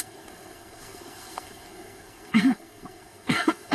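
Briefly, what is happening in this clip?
A woman coughing hard in repeated fits.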